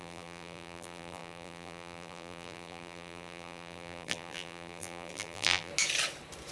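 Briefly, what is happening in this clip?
Wooden chopsticks clicking and tapping against ceramic plates while chicken pieces are dredged in starch and moved between plates: a few isolated clicks.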